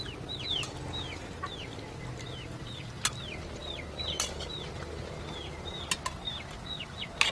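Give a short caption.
Chickens clucking and peeping.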